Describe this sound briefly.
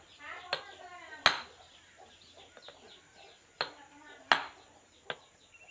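Hand hammer striking a steel rod set on the shaft of a Sonalika tractor water pump, driving a part in: about seven sharp blows at an uneven pace, some loud and some light.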